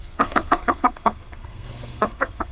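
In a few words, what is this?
chicken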